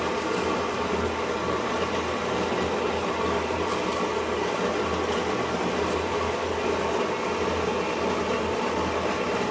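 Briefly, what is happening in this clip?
Steady hum and whir of kitchen machinery, such as fans and refrigeration, at an even level, with a few faint clicks.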